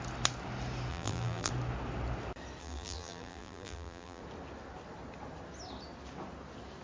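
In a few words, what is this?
fire crackling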